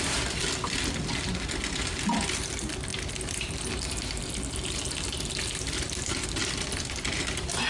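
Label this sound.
watering can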